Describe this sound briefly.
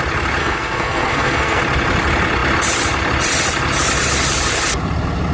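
Ram flatbed tow truck's engine idling steadily.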